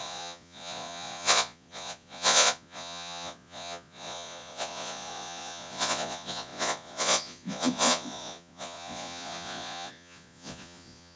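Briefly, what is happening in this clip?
Battery cat toy's motor whirring as it drives the wand around under its nylon cover, with repeated bursts of crinkly rustling and scratching as cats paw and claw at the fabric.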